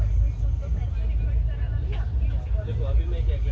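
Steady low rumble of a moving passenger train heard from inside a sleeper coach, with several passengers' voices talking in the background.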